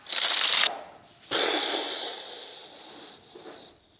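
A loud, short clatter of wooden toy train pieces crashing, then a sudden hissing rustle that slowly fades over about two seconds.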